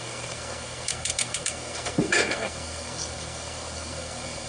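Ropes of churro dough deep-frying in hot oil with a steady sizzle. Metal tongs click five times in quick succession against the stainless fryer about a second in, then give one louder clank.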